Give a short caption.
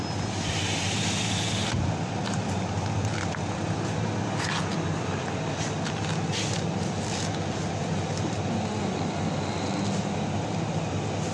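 Supermarket ambience: the steady low hum of refrigerated display cases.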